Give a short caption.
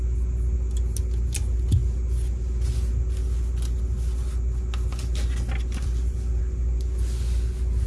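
Plastic Lego pieces being handled and fitted together: scattered light clicks and soft rustling.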